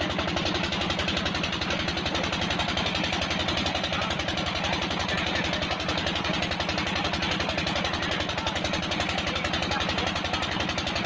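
Single-cylinder "Peter" diesel engine driving a tube-well pump, running with a rapid, even knocking beat, over the rush of water gushing from the discharge pipe into the tank: the pump has primed and is lifting water.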